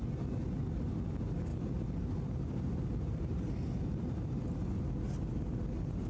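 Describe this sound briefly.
Steady, loud rumble of a jet airliner's engines and rushing air heard inside the cabin, with a faint steady hum through it and a few faint clicks.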